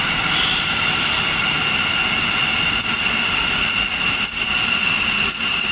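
Namma Metro Green Line train running alongside the platform. A steady low rumble is joined by several steady high-pitched whines, with thinner, higher squeals coming in after a second or two.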